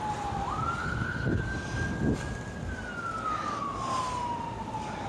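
A siren wailing: a single tone slides slowly down in pitch, jumps quickly back up about a second in, then falls slowly again and jumps up once more near the end.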